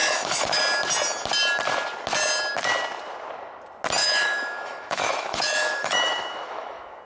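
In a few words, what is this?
steel target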